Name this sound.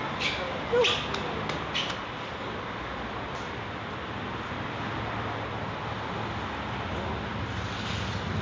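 street ambience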